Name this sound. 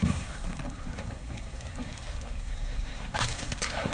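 fish splashing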